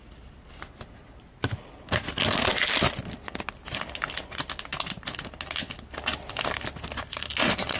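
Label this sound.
card pack wrapper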